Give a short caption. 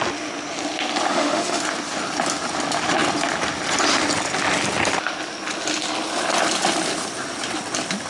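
Mountain bikes climbing a dirt trail: scattered clicks and crunches from tyres on loose dirt and from the bikes' drivetrains.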